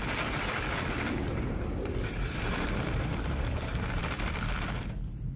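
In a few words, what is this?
pouring sugar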